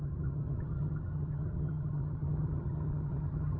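Kia e-Soul electric car driving: a steady low rumble of road and tyre noise.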